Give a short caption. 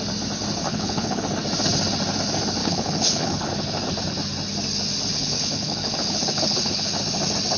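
Hitachi crawler excavator's diesel engine running steadily as the machine travels away on its tracks.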